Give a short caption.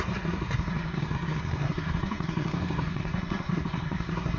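A vehicle engine running under way, its pitch stepping between gears.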